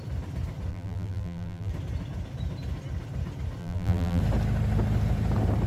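Low engine and road rumble of a moving passenger vehicle, heard from inside its open cabin. It gets louder and steadier about three and a half seconds in.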